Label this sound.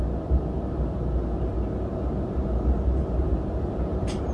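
cat chewing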